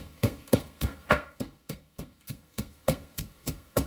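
Wooden pestle pounding fresh chilies with salt and MSG in a mortar, a steady run of thuds about three a second; the salt helps crush the chilies into a fine paste.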